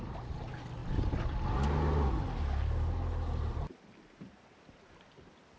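Small aluminium fishing boat under way: a loud, low rush of wind on the microphone mixed with motor and water noise. It stops abruptly about four seconds in, leaving quiet river ambience.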